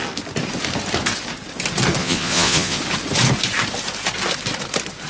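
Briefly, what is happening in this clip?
Footsteps, knocks and the rustle of clothing as several men pull on coats and move about on a wooden floor, a busy run of irregular clicks and bumps.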